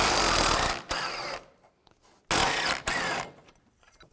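Cordless 3/8-inch impact gun running in two bursts, about a second and a half and then about a second, as it loosens two 13 mm bolts.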